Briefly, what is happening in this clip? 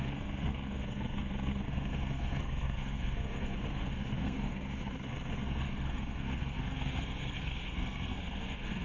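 Eurocopter helicopter running on the ground with its rotor turning.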